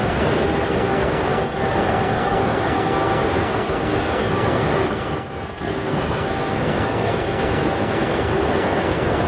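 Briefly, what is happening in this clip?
Indian electric locomotive horn sounding three long blasts, the first higher-pitched than the next two, over the steady rumble and clickety-clack of an express train running through the station. Fainter horn notes follow later.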